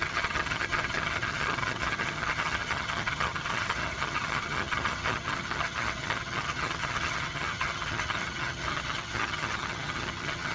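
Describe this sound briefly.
Electric countertop blender motor running steadily at speed, blending a milk and dates shake in its jar.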